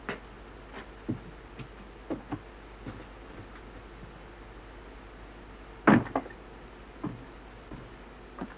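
Wooden plank door of an old log building being opened and shut: a string of light clicks and knocks, then one heavy thud about six seconds in as it closes, followed by a few smaller knocks.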